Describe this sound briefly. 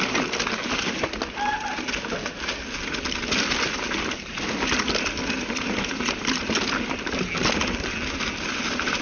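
Mountain bike riding a rocky trail: tyres rolling and crunching over rock and grit, with the chain and frame rattling in many small knocks.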